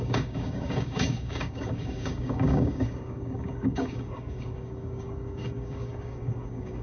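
Sheet of origami paper rustling and crinkling as it is folded and pressed flat by hand, with a few sharp crinkles in the first half, then quieter handling.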